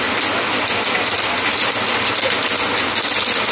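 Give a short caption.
Mustard seeds and urad dal spluttering in hot oil in a small pan for a tempering.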